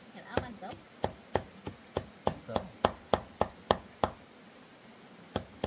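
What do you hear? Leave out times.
Steady chopping.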